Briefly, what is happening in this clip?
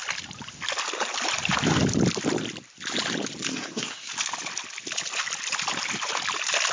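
Irregular splashing and crackling at the water surface, typical of a hooked trout skimming and thrashing on top of the stream.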